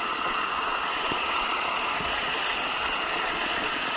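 Aerosol can of whipped cream spraying cream into a bowl: a steady, continuous hiss of propellant.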